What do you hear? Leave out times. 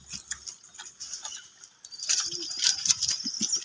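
A troop of gray langurs crowding, grabbing and eating tomatoes: scattered quick clicks and rustles.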